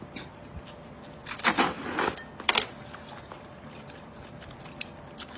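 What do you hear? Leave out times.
Mouth sounds of someone eating shellfish with her hands.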